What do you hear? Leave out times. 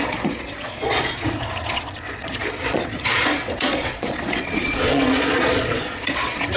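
Chicken curry being stirred with a metal spoon in a steel pot: wet sloshing of the chicken pieces in masala, with sharp clicks and scrapes as the spoon hits the side of the pot.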